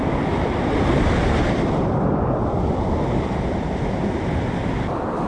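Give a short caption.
Whitewater rapids of a river in flood rushing steadily around a kayak, heard from the boat, with wind buffeting the microphone.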